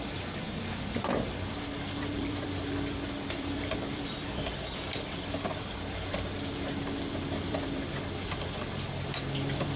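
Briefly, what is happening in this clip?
Scattered small clicks and taps of hands and a screwdriver working wires at circuit-breaker terminal screws in a metal electrical panel.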